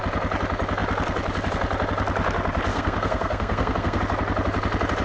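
Suzuki DR650's single-cylinder four-stroke engine running steadily as the motorcycle is ridden, its exhaust coming through as an even, rapid pulse that holds the same pace throughout.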